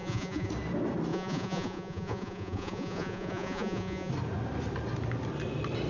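Cut-down plastic bottles being set down and shifted in a wooden tray: light, irregular knocks and rustles. They cluster between about half a second and one and a half seconds in, then come sparser.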